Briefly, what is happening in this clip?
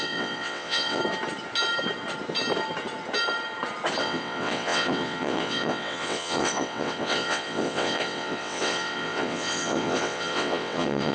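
MBTA commuter rail train of bi-level coaches rolling past.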